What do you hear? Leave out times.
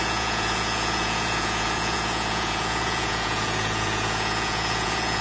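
Kubota compact tractor's diesel engine running steadily while its backhoe digs.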